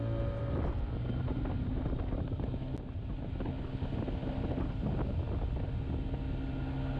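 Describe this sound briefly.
Boat's outboard motor running at speed under way.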